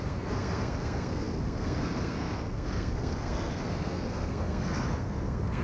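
Wind buffeting the microphone during a snowboard descent, a steady low rumble, with the hiss of the snowboard sliding over the snow swelling and fading.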